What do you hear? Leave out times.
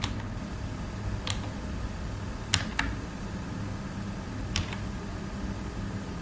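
Computer keyboard being typed on: sparse, irregular keystroke clicks in short runs with pauses between, over a steady low hum.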